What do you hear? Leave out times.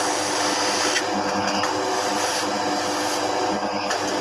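Wood being turned on a lathe: a hand-held turning chisel cuts and scrapes a spinning wooden blank for a spinning top, a steady shaving noise that swells and eases as the tool bites, over the lathe's running hum.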